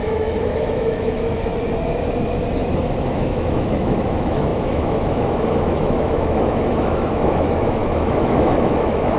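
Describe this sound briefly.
Tokyu 5050 series commuter train running through the subway tunnel, heard from inside the car: the Hitachi IGBT-VVVF inverter and traction motors hum in steady tones over wheel and rail noise.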